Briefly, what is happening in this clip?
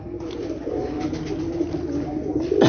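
Domestic pigeons cooing steadily, several overlapping calls at once.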